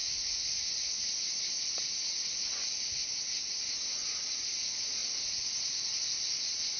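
Cicadas singing in chorus: a steady, high-pitched buzzing hiss that never breaks or changes level.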